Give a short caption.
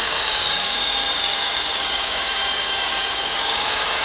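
Cordless drill running steadily, its bit boring a tap hole into a maple trunk for sap. The motor's whine wavers slightly up and down in pitch as the bit bites and eases.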